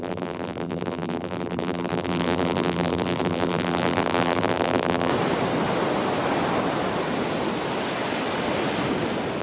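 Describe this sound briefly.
Ocean surf washing onto a sandy beach, swelling and easing as the waves come in.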